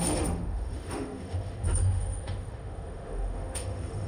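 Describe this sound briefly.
Schindler 3000 machine-room-less traction elevator car travelling down one floor, with a steady low rumble.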